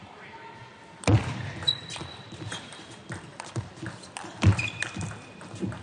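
A table tennis rally: the celluloid-type ball clicks off the rackets and the table in a quick run of sharp ticks. Brief squeaks come from shoes on the court floor. Two loud thumps stand out, the first and loudest about a second in, the second near the end.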